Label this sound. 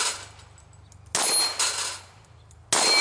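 gunshot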